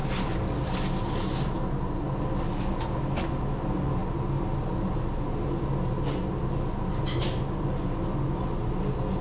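Loud, steady drone of a ship's machinery, a constant hum of several fixed low tones. Over it come a few faint clicks and knocks as meat is handled and cut with a knife on a plastic cutting board.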